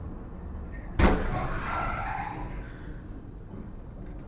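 A car crashing: a single loud impact about a second in, followed by a noisy slide that fades over the next two seconds, over steady vehicle noise.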